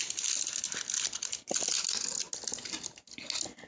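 Clear plastic sleeve around a rolled diamond-painting canvas crinkling as it is unrolled and handled, in irregular crackles that thin out near the end.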